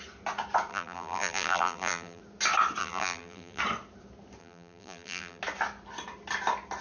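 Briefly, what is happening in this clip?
A spoon scraping and clinking against a small container and plate as wet cat food is spooned out: a run of irregular short scrapes and taps.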